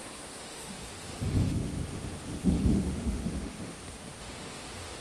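Thunder rumbling through steady rain: the rumble swells about one and a half seconds in, peaks twice and dies away about four seconds in, while the rain keeps up its even hiss.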